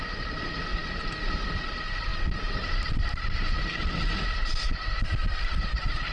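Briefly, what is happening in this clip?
Wind buffeting the microphone of an e-bike riding at steady speed.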